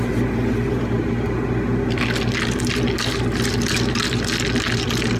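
Steady hum of a room air conditioner. From about two seconds in, a run of short wet clicks and crackles, liquid sounds as a lime wedge is pushed into a beer.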